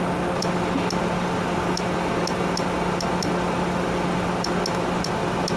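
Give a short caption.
Key clicks from an iPod touch's on-screen keyboard as a terminal command is typed: about two dozen short, sharp, high ticks at an uneven pace, in runs with short pauses between. A faint steady hum lies underneath.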